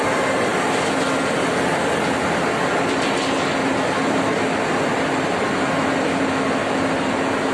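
Ship's engine-room machinery running: a loud, steady wash of engine and auxiliary noise with a constant low hum.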